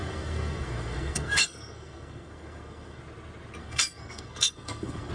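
Three sharp metallic clinks with a brief ring, about one and a half, four and four and a half seconds in. A low rumble runs under them at first and drops away after the first clink.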